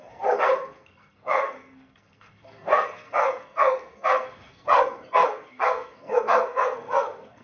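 Dog barking over and over: a few barks, a short pause about two seconds in, then a fast run of barks about three a second.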